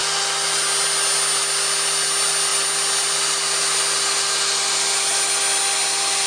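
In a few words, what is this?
CNC router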